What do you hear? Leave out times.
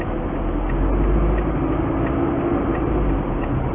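A car driving along.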